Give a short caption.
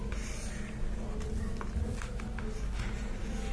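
Felt-tip marker scratching across paper card in short strokes as thin lines are drawn, faint, over a low steady hum.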